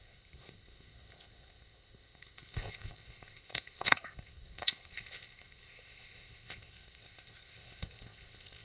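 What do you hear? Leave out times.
Muffled underwater sound from a camera in its housing: a dull watery wash with a few sharp knocks against the housing.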